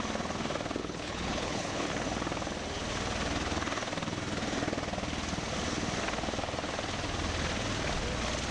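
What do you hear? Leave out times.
Military helicopters' rotors and turbine engines running loud and steady.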